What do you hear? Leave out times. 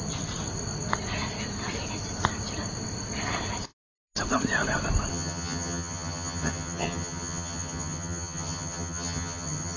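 Crickets trilling in a steady, high-pitched night chorus that never changes pace.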